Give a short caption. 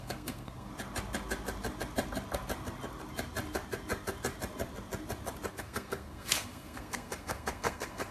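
Felting needle stabbing repeatedly through wool into a foam pad.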